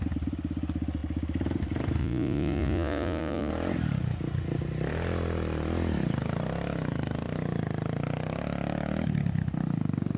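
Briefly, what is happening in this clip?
Off-road trail motorcycle engines running and revving, their pitch rising and falling again and again.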